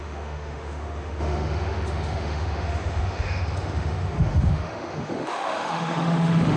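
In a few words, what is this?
road traffic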